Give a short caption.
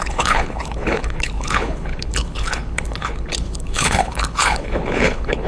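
Close-miked eating: biting and chewing a toasted grilled cheese sandwich dipped in tomato soup, with crisp crunches of the toasted crust and moist mouth sounds.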